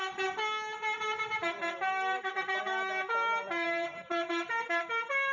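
Bus telolet horn, a set of multi-tone air horns, playing a tune of quick stepped notes that jump up and down in pitch. It stops near the end.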